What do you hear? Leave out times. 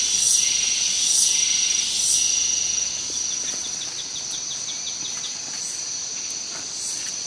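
Forest insects keeping up a steady high-pitched shrill.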